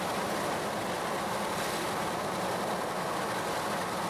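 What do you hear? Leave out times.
Steady, even rushing noise of a vehicle on the move: road and wind noise.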